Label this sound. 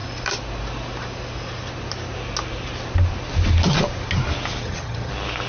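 computer keyboard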